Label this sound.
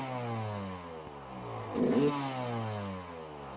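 dirt bike engine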